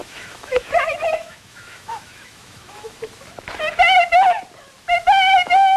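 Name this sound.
scream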